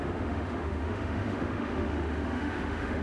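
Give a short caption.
Narrow-gauge diesel-electric locomotive's engine running with a steady low drone as the train rolls along, with a constant rushing rolling noise over it.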